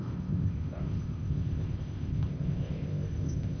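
Dirt bike engine running steadily at low revs, a loud, even rumble of rapid firing pulses as the bike rolls slowly.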